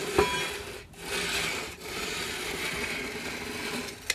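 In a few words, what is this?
wooden board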